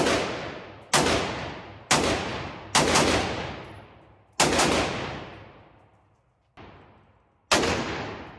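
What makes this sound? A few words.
gunshot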